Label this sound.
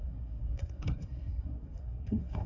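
carburetor parts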